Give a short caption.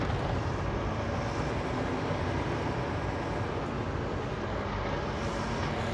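Semi truck's diesel engine running steadily, heard from inside the cab while the truck drives.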